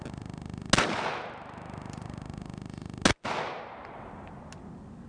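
Two pistol shots about two and a half seconds apart, each followed by a fading echo. The audio drops out for a moment right after the second shot.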